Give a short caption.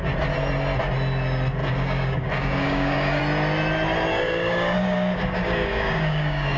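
Porsche 911 GT3 R's naturally aspirated flat-six racing engine heard from inside the cockpit, its revs repeatedly falling and rising as it slows and accelerates through corners.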